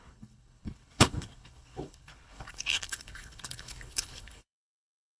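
A person eating with a fork from a paper plate: a sharp click about a second in, then scattered small clicks of fork and mouth. The sound cuts out abruptly near the end.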